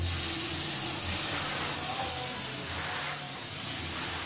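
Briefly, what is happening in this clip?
Drywall texture hopper gun spraying texture mud with compressed air.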